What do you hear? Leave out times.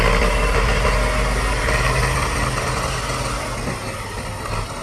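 Diesel engine of heavy earthmoving equipment running under load, its revs rising and falling several times, with some clatter.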